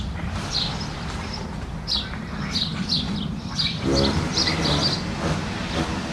Rue de Bourbuel, Niévroz, France - A walk along the street
birds, cars, tractor, sound of my footsteps on the pavement.
Tech Note : Sony PCM-M10 internal microphones.